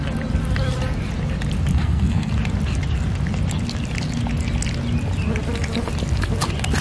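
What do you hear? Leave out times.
Cats and kittens chewing raw chicken, a steady run of small wet clicks and crunches.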